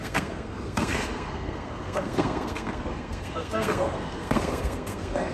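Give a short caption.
Tennis balls being hit with rackets and bouncing on a clay court during a forehand feeding drill: irregular sharp pops.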